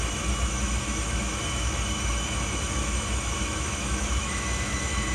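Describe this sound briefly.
Draft inducer motor of a Rheem gas package unit running with a steady low hum. It is drawing enough draft to hold the pressure switch closed.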